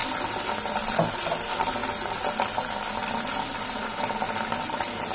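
Steady sizzling of capsicum and other vegetables frying in hot oil in a pan.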